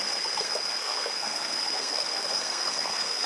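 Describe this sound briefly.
Stream running over rocks: a steady rush of flowing water, with a constant high-pitched whine above it.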